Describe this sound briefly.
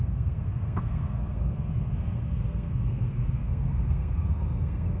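Airliner engines running at taxi power: a steady low rumble with several steady whining tones above it.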